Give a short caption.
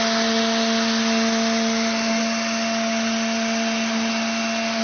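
Masterwood Teknomat CNC woodworking machining center running.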